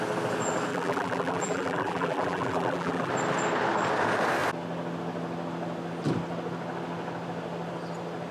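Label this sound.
vehicle engine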